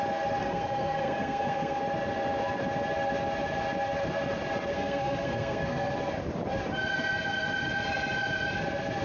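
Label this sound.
steam whistle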